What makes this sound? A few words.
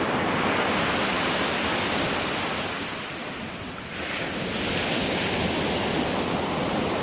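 ocean surf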